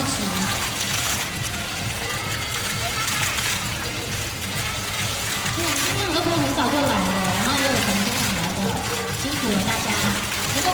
Cianjhen, Kaohsiung - Outside the shopping plaza